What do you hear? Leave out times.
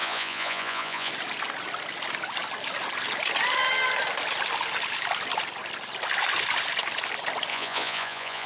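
Shallow pond water splashing and trickling, full of fine patters, as a crowd of small fish flap and thrash at the surface.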